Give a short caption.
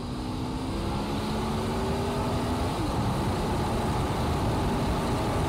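A motor vehicle's engine speeding up.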